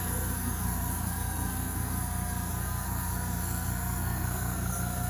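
A small handheld electric device's motor running steadily, a constant whine over a low hum.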